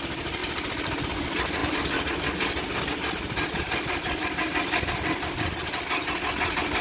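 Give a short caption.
Air compressor running steadily with a chugging knock, under the hiss of a gravity-feed paint spray gun spraying paint.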